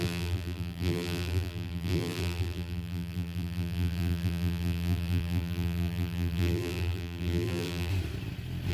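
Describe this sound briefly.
Suzuki GSX-R1000 inline-four running through a Yoshimura carbon slip-on muffler.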